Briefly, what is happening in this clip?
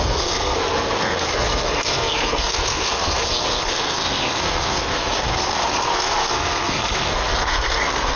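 Swallows twittering in short, high chirps.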